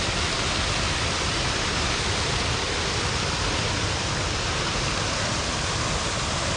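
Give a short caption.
Small creek waterfall, about 10 to 15 feet wide, with water falling and rushing in a loud, steady, unbroken wash, running strong after recent rain.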